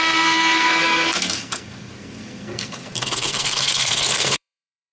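Hand coping saw cutting through a white plastic part with quick back-and-forth strokes, cut off suddenly near the end. Before it, about a second of mechanical whirring with a steady whine.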